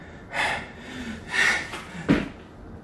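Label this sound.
breathing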